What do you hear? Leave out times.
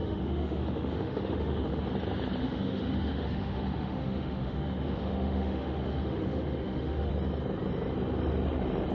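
Military helicopter flying over.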